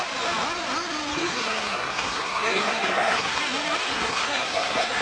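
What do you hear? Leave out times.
Several radio-controlled off-road racing buggies running round the track together, their small motors whining and revving up and down in pitch without a break.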